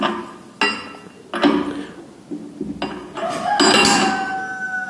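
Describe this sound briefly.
Steel spanner and other hand tools clinking and knocking against the metal housing of a tractor power-steering unit.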